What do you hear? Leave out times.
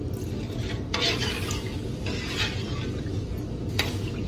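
A long-handled metal spoon stirs washed rice through water in a large aluminium pot, in several short swishing, scraping strokes against the pot. This is the rice water being mixed with the salt and oil just added. A steady low hum runs underneath.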